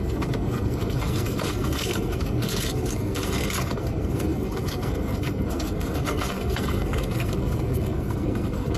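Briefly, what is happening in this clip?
Steady low hum of a running car, heard inside the cabin.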